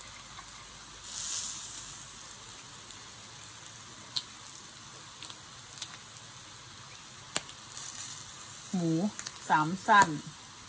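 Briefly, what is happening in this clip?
Pork belly and shrimp sizzling on a mookata tabletop grill-hotpot.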